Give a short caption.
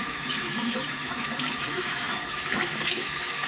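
Soft rubbing of soapy hands.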